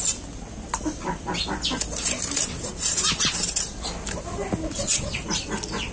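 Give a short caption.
Short scraping clicks of a curved, foot-held blade slicing the peel and flesh off a green ambarella, repeated at an uneven pace.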